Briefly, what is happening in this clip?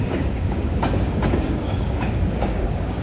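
Freight train's tank cars and covered hoppers rolling past at close range: a steady low rumble with the wheels clattering over the rail joints.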